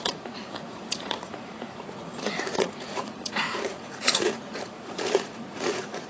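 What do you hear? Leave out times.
Takis rolled corn tortilla chips being bitten and chewed, with irregular crisp crunches.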